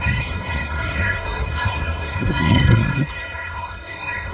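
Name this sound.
crossing bell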